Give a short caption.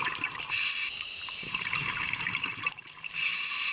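A scuba diver breathing through a regulator underwater.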